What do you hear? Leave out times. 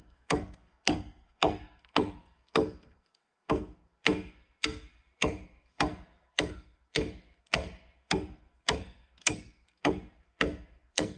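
Axe chopping into a pine log.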